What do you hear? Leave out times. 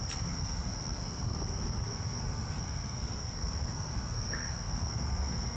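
Crickets trilling in one steady, unbroken high chorus over a low rumble.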